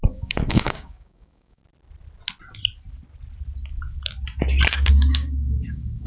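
Handling noise: a handful of sharp knocks and clicks at irregular gaps over a low rumble, with the loudest knock about four and a half seconds in.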